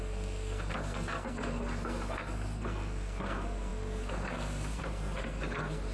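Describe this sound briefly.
Hitachi 120 excavator's diesel engine running steadily under load, with a whine that rises and drops away as the boom and bucket move. The steel bucket scrapes and knocks over and over as it is drawn across wet mud.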